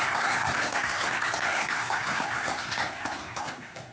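Audience applause: many hands clapping in a dense patter that thins out and fades away near the end.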